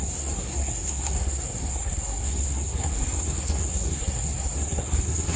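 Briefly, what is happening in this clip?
A 4x4 engine and drivetrain rumbling low and steady as the vehicle creeps down a rutted dirt trail, with a few faint knocks. Insects drone steadily at a high pitch over it.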